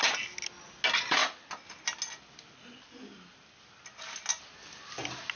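Irregular metal clinks and knocks of tools and parts being handled while a motorcycle stator plate is fitted, in short clusters, loudest about a second in.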